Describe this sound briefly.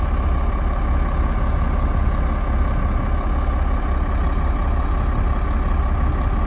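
Diesel engines of DISD SD300N wheel loaders running.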